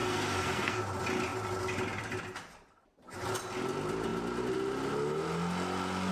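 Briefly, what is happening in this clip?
Vintage Polaris snowmobile's two-stroke twin-cylinder engine firing up on freshly rebuilt carburetors.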